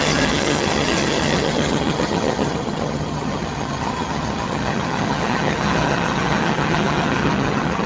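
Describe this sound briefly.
Empty coal hopper cars of a freight train rolling past: a steady rumble and clatter of steel wheels on rail.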